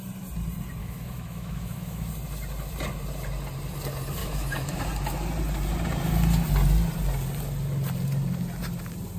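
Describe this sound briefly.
A Nissan GQ Patrol 4WD driving over a rough grassy track, its engine running in a steady low rumble heard close from the bonnet.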